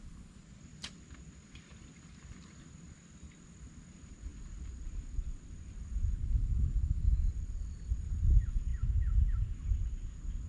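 Insects buzzing in one steady high tone, with two sharp clicks in the first second or so and a low rumble building up from about halfway.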